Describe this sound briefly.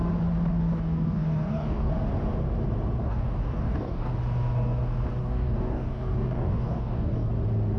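Race car engine heard on board under hard driving, its note climbing steadily as it pulls.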